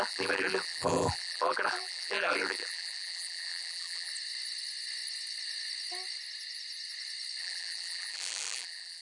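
Night-time chorus of crickets: a steady, high-pitched, finely pulsing trill. A man's voice says a few short phrases over the first three seconds.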